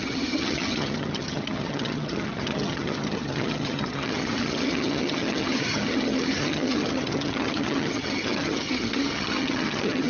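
Mountain bike rolling fast down a dirt trail: a steady crackling rush of tyres over dirt, roots and rocks, with many small knocks and rattles from the bike.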